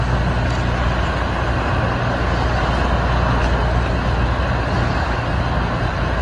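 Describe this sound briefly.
Distant fire apparatus running steadily at a house fire, a continuous low rumble under a wide hiss as the ladder truck pumps water through its aerial nozzle.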